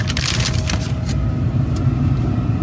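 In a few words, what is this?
plastic bag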